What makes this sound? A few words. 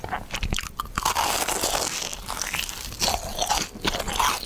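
eating food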